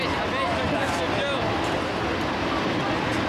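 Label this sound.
baseball pitch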